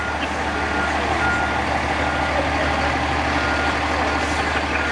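Fire engine backing up in reverse gear: its backup alarm beeps about once a second over the steady running of the truck's diesel engine.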